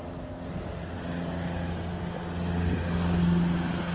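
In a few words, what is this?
aircraft engine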